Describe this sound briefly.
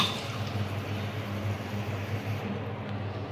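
Tap water running into an enamel mug held in a ceramic sink.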